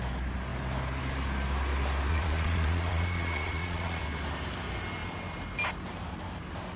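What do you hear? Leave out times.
Boeing 737 jet airliner on its landing rollout.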